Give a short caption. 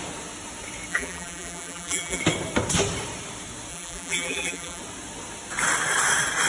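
Factory work at a mechanical power press trimming metal float ball parts: the metal pieces clink and rattle as they are handled and loaded, with sharp knocks at irregular intervals over a steady machine hiss.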